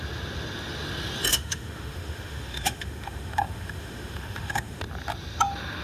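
Steady low hum and hiss of a sermon recording, with about seven scattered sharp clicks and knocks between about one and a half and five and a half seconds in.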